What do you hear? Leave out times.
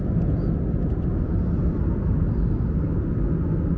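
Steady drone inside an Airbus A320's passenger cabin, the noise of the engines and air rushing past heard from a seat, heavy in the low end and unbroken. Faint crinkles of paper being handled come through now and then.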